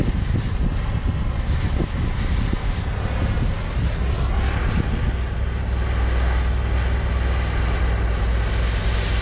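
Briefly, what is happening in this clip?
An engine runs steadily with a low rumble.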